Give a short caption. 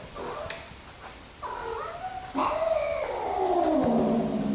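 Cat yowling: several drawn-out wails that rise and fall.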